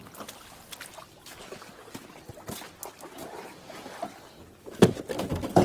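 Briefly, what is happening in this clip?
Irregular splashing and sloshing from wading in shallow water, with scattered knocks and bumps as gear and a small outboard motor are handled at a small dinghy.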